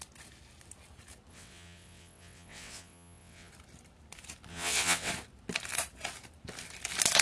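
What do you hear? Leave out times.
Hand-worked green slime being stretched, folded and squeezed, giving quick runs of small wet pops and clicks.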